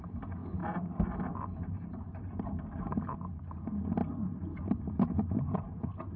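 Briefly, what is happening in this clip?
Water washing and splashing against the hulls of a Hobie 16 catamaran sailing at about 4 knots in light wind, a steady noise broken by frequent small sharp knocks.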